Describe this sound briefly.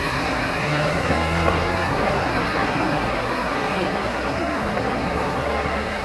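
Engine and road noise of a moving road vehicle heard from inside, the low engine note stepping up and down in pitch as the vehicle speeds up and changes gear.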